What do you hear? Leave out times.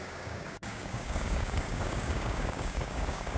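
Water rushing and splashing along the hull of a moving Chao Phraya orange-line river boat, with a deep rumble underneath.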